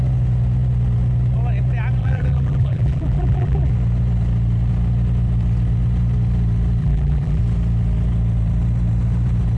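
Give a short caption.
Motorcycle engine idling steadily, with people's voices talking faintly over it.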